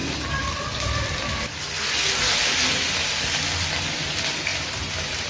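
Chapli kabab patties sizzling in hot oil in a frying pan, a steady crackling hiss that grows louder about one and a half seconds in as a second patty goes into the oil.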